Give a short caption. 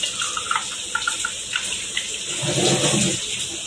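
Cold milk being poured from a metal pot into ceramic mugs: a continuous trickle and splash of liquid.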